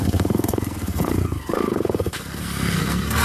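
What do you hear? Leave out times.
Dirt bike's engine running with the throttle rising and falling as it rides a rough, rocky trail, with frequent knocks and clatter from the bike jolting over rocks.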